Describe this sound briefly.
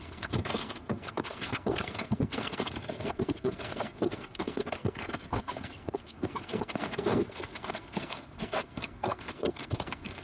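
Metal hand tools (screwdrivers, hex drivers, pliers) being pulled from a fabric tool bag's pockets and set down one after another on a tabletop: an irregular run of clacks and clinks.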